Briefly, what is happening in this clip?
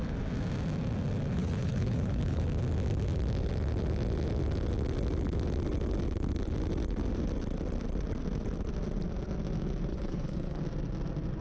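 A steady hiss.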